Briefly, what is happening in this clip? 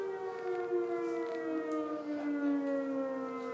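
Outdoor community warning siren.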